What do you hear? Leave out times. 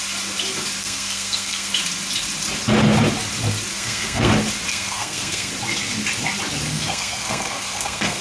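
Chopped onion and garlic frying in a hot sauté pan.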